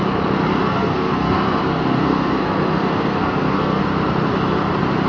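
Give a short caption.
An engine running steadily at a constant speed, an even hum with no changes in pitch or level.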